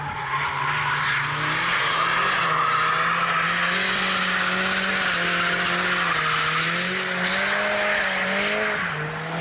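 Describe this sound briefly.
Drift car's engine held at high revs, its pitch stepping up and down with the throttle, over the continuous hiss and squeal of rear tyres spinning and sliding sideways.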